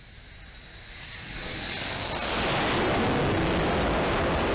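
Jet aircraft engine noise swelling quickly about one and a half seconds in to a very loud, steady rush, with a high turbine whine that is drowned as it builds.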